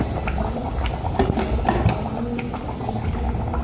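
Wood fire crackling in the firebox of a wood-burning stove, with scattered pops and snaps over a low steady rumble.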